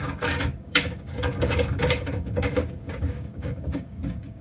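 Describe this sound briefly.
Small plastic-and-metal handling clicks and scrapes as a 1-inch PVC conduit male connector is seated in a meter base's bottom knockout and its lock nut is tightened on from inside the box.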